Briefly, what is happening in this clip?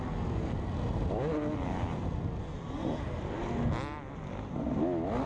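KTM 250 SX two-stroke motocross bike's engine at race pace, its pitch rising and falling as the rider works the throttle and gears.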